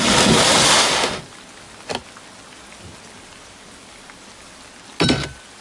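A rushing hiss that builds over about a second and stops after a second and a half. It is followed by a faint click and, near the end, a sharp knock with a brief ring.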